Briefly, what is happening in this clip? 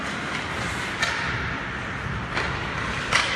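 Ice hockey play in an indoor rink.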